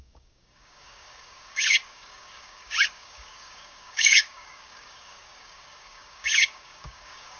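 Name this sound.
bird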